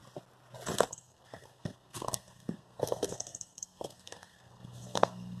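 Footsteps crunching on dry fallen leaves and twigs: a scatter of irregular, fairly faint crunches and crackles.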